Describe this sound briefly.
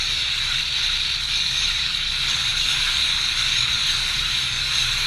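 Steady driving noise of a Volvo 740/940-series sedan on the road: a low engine and tyre rumble under a hiss of wind and road noise.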